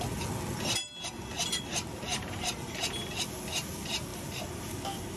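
Uttapam sizzling on a hot flat griddle (tawa) while a metal spatula scrapes and taps the plate, about three strokes a second from a little after a second in.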